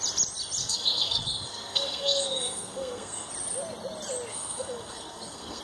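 Small birds chirping and twittering in quick, high notes, busiest in the first half, with a few short lower notes in the middle.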